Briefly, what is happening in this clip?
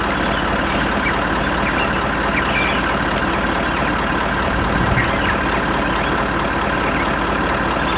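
Steady hum of an idling vehicle engine.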